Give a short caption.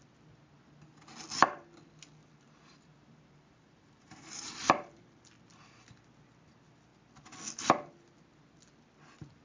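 Kitchen knife slicing a peeled daikon radish into thick rounds on a wooden cutting board.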